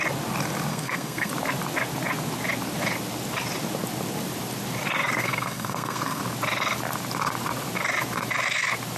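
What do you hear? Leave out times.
A domestic cat purring softly while it chews and suckles on a person's finger, its mouth making irregular small clicks and smacks. This is a nursing-like chewing habit, which the owner takes for grooming behaviour.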